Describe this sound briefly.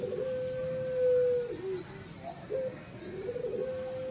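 Puter pelung, a domestic ring-necked (Barbary) dove, cooing repeatedly.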